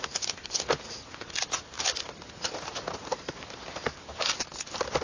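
Clear sticky tape being pulled from its roll, torn off and pressed down onto a laptop LCD panel's edge circuit board: scattered crackles, rips and snaps, the sharpest about two seconds in and another cluster near the end.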